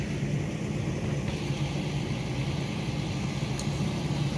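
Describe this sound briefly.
A vehicle engine running steadily, a continuous low drone.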